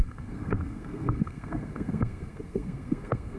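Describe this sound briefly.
Underwater sound picked up by an action camera in its waterproof housing: a low muffled rumble.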